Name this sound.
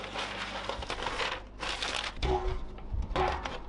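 foil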